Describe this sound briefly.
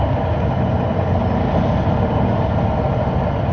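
Caterpillar C9 ACERT diesel engine of a 2004 Neoplan AN459 articulated bus running steadily under way, heard from on board.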